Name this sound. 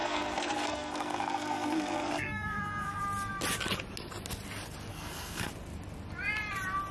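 coffee machine, cat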